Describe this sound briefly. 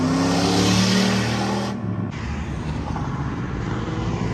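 Cars making hard street-racing pulls in several short clips: each engine revs up with a rising note that drops back at a gear change and climbs again.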